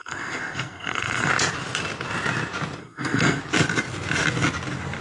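Small plastic parts of a brush-cleaning box being worked and pushed into place by hand: faint scraping and rubbing of plastic, a quick run of rattling clicks about a second in, then a few separate clicks.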